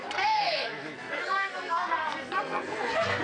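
Crowd chatter with several voices talking over each other in a club, and a high-pitched voice calling out about half a second in.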